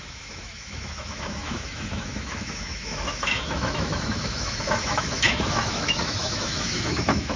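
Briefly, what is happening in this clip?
Hunslet Austerity 0-6-0ST saddle-tank steam locomotive standing with steam hissing steadily, broken by a few sharp metallic knocks.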